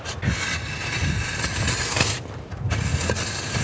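A shovel scraping and cutting into loose dirt in faint, irregular strokes.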